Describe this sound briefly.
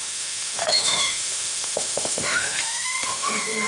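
Guar bean pods sizzling in a hot metal kadai as a metal spoon stirs and scrapes them.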